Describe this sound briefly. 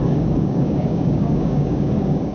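Narrow-gauge steam train rolling along, heard from a carriage: a steady loud rumble and rattle of the coaches and wheels on the track.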